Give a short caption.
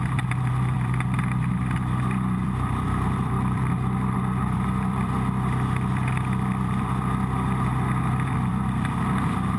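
Jet boat's engine running steadily while the boat cruises up a calm river, heard from on board.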